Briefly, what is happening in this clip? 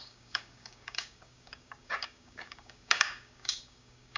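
A run of irregular light clicks and taps, about a dozen.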